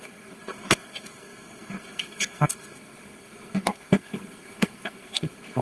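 Small 3D-printed plastic parts and hand tools being handled and set down on a wooden desk: a few sharp knocks, the loudest about half a second in and twice near the middle, with softer clicks between, over a faint steady hum.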